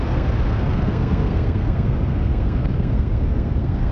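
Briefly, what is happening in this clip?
Cruiser motorcycle riding at road speed: wind rushing over the microphone over a steady deep rumble of engine and road.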